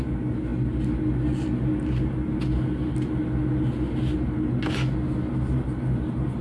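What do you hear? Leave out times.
Dry breadcrumbs rustling and scraping as a chicken drumstick is pressed and turned in them by hand, in short strokes.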